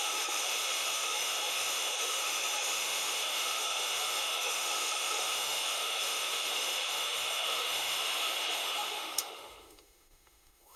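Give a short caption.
Homemade mini metal lathe driven by a 24 V motor, running with a steady whine while the tool bit turns down a piece of aluminum stock, cutting smoothly.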